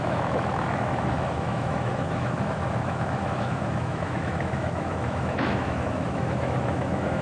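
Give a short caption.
Distant B-17 Flying Fortress flying past, its four radial piston engines making a steady low drone.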